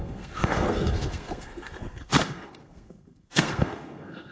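Three loud gunshots from a hunting gun, fired at a wild boar. They come about a second apart over the second half, after a stretch of loud rushing noise.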